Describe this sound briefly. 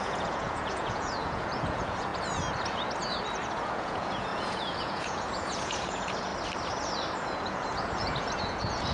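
Outdoor ambience: several small songbirds chirping and twittering in many short, quick calls over a steady low background rumble.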